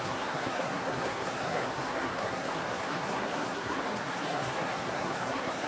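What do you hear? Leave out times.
Steady heavy rainfall with scattered drips.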